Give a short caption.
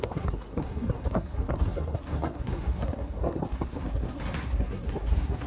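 A ute driving over a rough dirt track, its open steel tray rattling and knocking under a low rumble.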